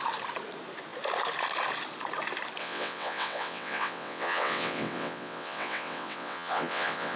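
A hooked small bass splashing and thrashing at the water's surface as it is reeled in, in several irregular splashes.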